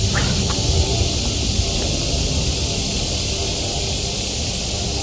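Steady high-pitched hiss of an insect chorus in summer vegetation, over a low rumble.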